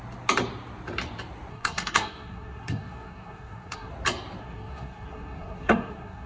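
A 13 mm wrench clicking against a crate bolt as it is fitted and turned by hand to loosen the bolt: about eight short clicks at irregular spacing, the loudest about five and a half seconds in.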